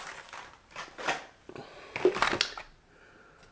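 Hot Wheels cardboard-and-plastic blister cards rustling and scraping as they are handled and shuffled, in three spells of rustling, the loudest about two seconds in.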